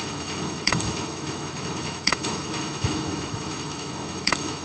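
Computer mouse button clicking three times, each a sharp click followed at once by a softer release tick.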